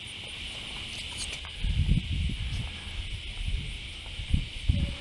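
Steady, even drone of insects in the summer trees, typical of cicadas. From about one and a half seconds in, low irregular thumps and rumbles on the microphone.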